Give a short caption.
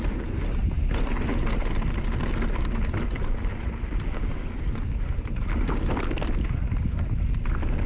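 A mountain bike running downhill on a dry, rocky dirt trail: a steady rumble of wind and tyre noise, with frequent small rattles and knocks from the bike as it goes over bumps.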